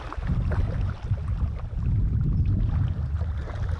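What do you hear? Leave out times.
Wind buffeting the microphone with a steady low rumble. Over it come several short bouts of splashing from common carp thrashing as they spawn in flooded shallows.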